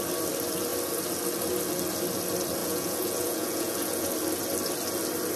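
Kitchen tap running steadily into a stainless steel sink while rice is rinsed in a steel bowl.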